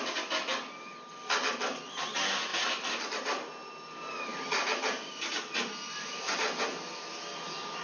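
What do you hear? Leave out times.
Workshop assembly noise: a cordless drill running in short bursts as screws are driven, amid irregular knocks of timber and tools, over a steady high tone.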